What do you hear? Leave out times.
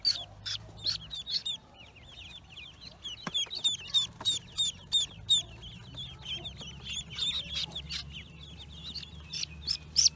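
Newly hatched ducklings peeping.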